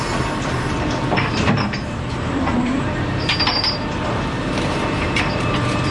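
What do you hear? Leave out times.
Liebherr R976 crawler excavator's diesel engine running steadily under load, with the whine of its hydraulics as the bucket digs and lifts soil. A few short knocks from the bucket and attachment are heard along the way.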